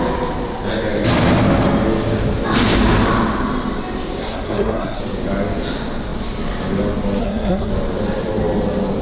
김해 문화의 전당 윤슬미술관, Gyeongsangnam-do - In the museum inside
In the museum inside